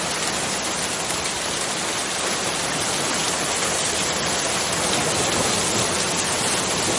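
Steady rain falling, an even hiss with no pauses.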